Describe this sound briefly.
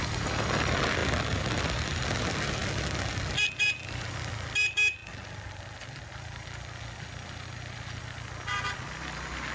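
Suzuki GS150 motorcycle's single-cylinder engine running steadily under way.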